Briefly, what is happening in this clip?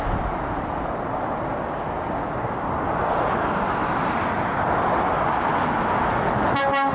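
Steady motorway traffic.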